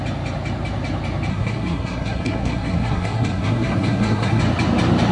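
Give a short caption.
TU2 narrow-gauge diesel locomotive running with its diesel engine, growing louder as it draws close and passes.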